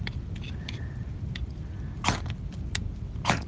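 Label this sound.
ferro rod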